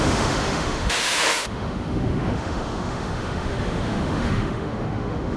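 Ocean surf breaking and washing up the beach, with wind buffeting the microphone; a short, sharper hiss about half a second in.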